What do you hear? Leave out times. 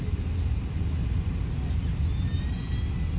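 Steady low rumble of cabin noise inside a four-engine Airbus A380 as it taxis, its engines and airframe heard from the passenger seat.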